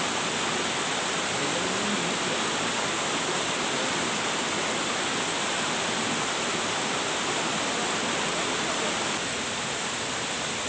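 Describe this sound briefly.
Steady hiss of flowing stream water in a forest.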